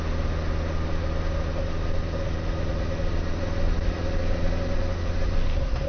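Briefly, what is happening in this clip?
Honda CB1100EX's air-cooled inline-four engine running under way at a steady road speed.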